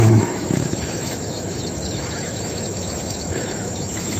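Steady chirring of crickets and other insects, with a thin high trill. A short human vocal sound at the very start.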